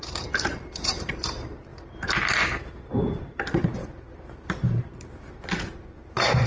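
Small hard objects being handled and set down: a quiet run of light clicks and knocks, with two louder rattling knocks about two seconds in and near the end.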